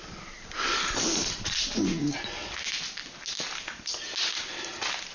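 Irregular knocks, clicks and rustles of a handheld camera being carried by someone walking, with footsteps on a concrete floor.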